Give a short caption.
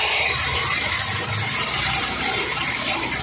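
Tamarind water poured from a cup into a wok of sautéed green chilies and spice paste, the liquid splashing steadily into the pan, a little louder a moment or two in.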